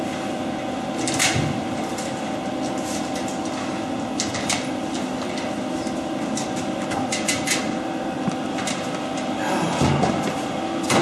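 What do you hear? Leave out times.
Steady electrical hum from running equipment, with a few scattered short clicks and knocks as hardware is handled.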